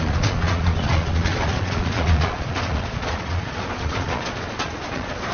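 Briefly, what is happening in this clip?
Low, repeated cooing of pigeons, with scattered light ticks and taps.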